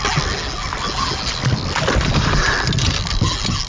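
Water splashing with irregular thumps and knocks against a plastic kayak as a hooked snook is brought alongside and netted. The sharpest knock comes about one and a half seconds in.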